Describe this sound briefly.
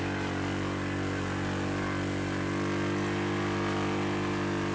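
Yamaha Grizzly ATV's single-cylinder four-stroke engine running low.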